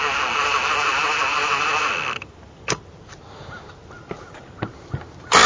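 Cordless impact driver running, hammering a screw into a 2x4 of the hive stand, then stopping about two seconds in. A few small clicks follow, then a brief, louder noise near the end.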